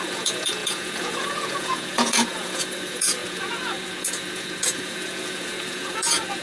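A spoon clinking and scraping against an aluminium wok while stirring chicken adobo: sharp knocks roughly every second, the loudest a quick double knock about a third of the way in.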